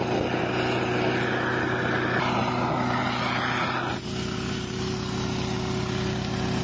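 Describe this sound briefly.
Small petrol engine of a rail-welding preheating unit running steadily, under the hiss of the preheating torch flame at the rail gap.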